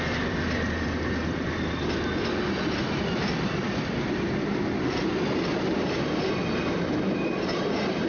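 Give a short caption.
DR class 119 diesel-hydraulic locomotive approaching, its engine a steady low drone.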